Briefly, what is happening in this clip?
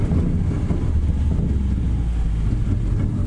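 Engine of a small vehicle running at low speed over a bumpy dirt track.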